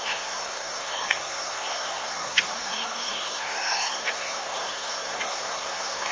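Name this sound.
insects and birds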